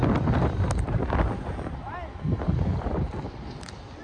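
Wind buffeting the microphone in a low, uneven rumble, with distant, indistinct shouts from players and spectators at an outdoor youth soccer game.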